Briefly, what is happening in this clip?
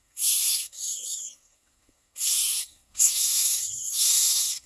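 Common myna nestlings giving begging calls.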